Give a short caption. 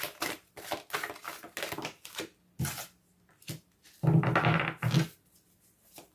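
A deck of oracle cards being shuffled by hand: quick runs of soft card flicks and slaps.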